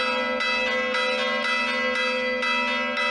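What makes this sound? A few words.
church bell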